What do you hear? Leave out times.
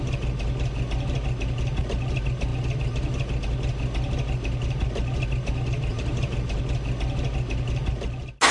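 Car engine idling steadily.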